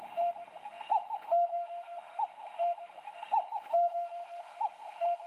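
Cuckoo clock sounding its cuckoo call over and over, a higher note falling to a held lower one about once a second, with the bird out of its door. The calls cut off suddenly at the end.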